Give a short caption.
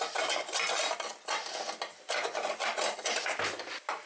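Workshop work on steel parts.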